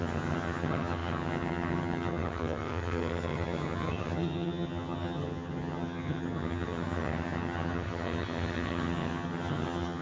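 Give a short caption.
Busy street traffic of auto-rickshaws and cars driving past.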